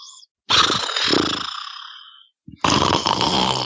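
A man snoring loudly as a comic bit, two snores: the first fades out over about two seconds, and the second rattles and is cut off at the end.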